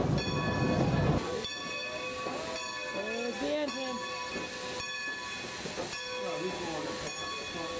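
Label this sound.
locomotive bell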